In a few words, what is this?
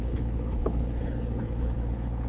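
boat engine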